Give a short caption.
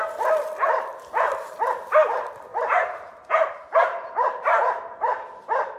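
Laika hunting dogs barking rapidly and without let-up, with two short breaks, baying at a black bear they have treed.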